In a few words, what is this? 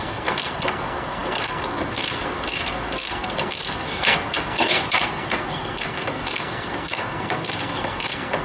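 ratchet wrench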